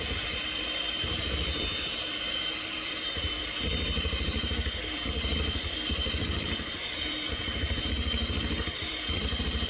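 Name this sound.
hand mixer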